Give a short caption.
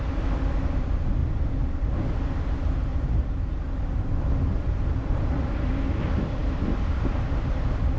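Steady low rumble of a ferry's engines under way, with a faint hum running through it.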